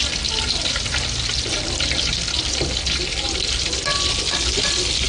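Chicken pieces deep-frying in a pot of hot oil: a steady sizzle with fine scattered crackles. A single light clink about four seconds in.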